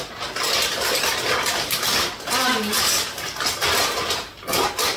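A shopping bag rustling and tins knocking together as someone rummages through a heavy bag of groceries, with a brief vocal sound about halfway through.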